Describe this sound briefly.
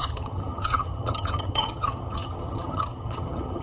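Close-up chewing and biting on steamed crab meat, with irregular sharp crunches and clicks scattered throughout.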